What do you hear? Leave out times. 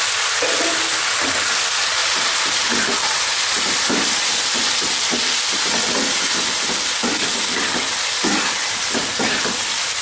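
Mushrooms with a wet ground garlic-ginger-tomato-chilli paste frying in mustard oil in a non-stick pan, a steady sizzle. A metal spatula stirs and scrapes against the pan in short irregular strokes through the first three quarters.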